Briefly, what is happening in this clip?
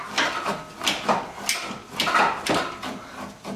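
Power-steering rack of a 1986 Mustang GT being wrenched loose by hand: irregular metallic clunks, scrapes and short squeaks as it is pulled to free the rag joint from the steering shaft.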